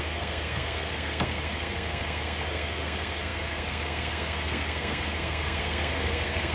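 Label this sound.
sawmill machinery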